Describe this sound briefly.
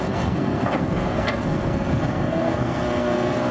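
Bucyrus-Erie 20-H excavator's Detroit Diesel 4-71 two-stroke engine running steadily while the machine digs and swings.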